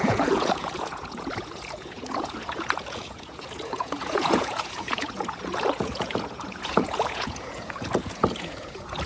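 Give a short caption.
A kayak being paddled: the paddle blades dip and splash in the water with drips and small knocks, in an uneven rhythm.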